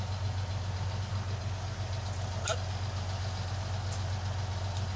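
Fishing boat's engine running steadily, a loud, even low drone, with a faint click or two.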